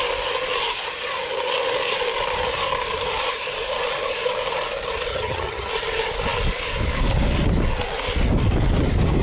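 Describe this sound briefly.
Hand-cranked spiral ice auger boring a hole through river ice: a rough scraping start.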